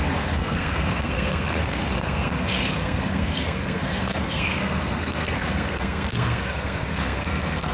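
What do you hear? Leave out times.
Soft handling sounds of fingers pushing globe amaranth flowers on thin sticks into the leaves of a galangal-leaf krathong: small rustles and faint clicks.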